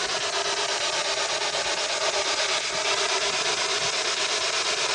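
Spirit box (radio scanner used in ghost hunting) sweeping through radio frequencies: a steady hiss of static chopped about four times a second, with faint wavering tones.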